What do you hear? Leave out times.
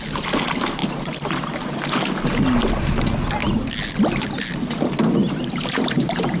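Water lapping and splashing against a plastic kayak hull, with many small sharp splashes and knocks while a hooked fish is hand-lined up to the side of the kayak.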